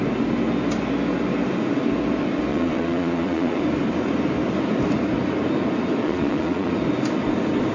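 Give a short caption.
Kei truck driving along, heard from inside the cab: a steady drone of engine and road noise.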